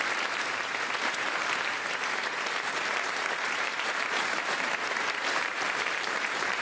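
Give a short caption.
Concert-hall audience applauding: dense, steady clapping that goes on without a break.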